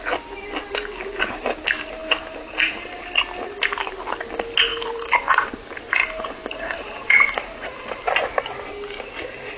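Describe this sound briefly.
A person chewing boiled apple snail meat, with scattered sharp clicks of the snail shells knocking together on the tray as they are handled.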